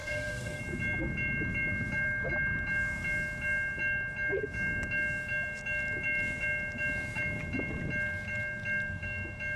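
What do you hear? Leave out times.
Railroad crossing's mechanical bell ringing steadily, with wind buffeting the microphone.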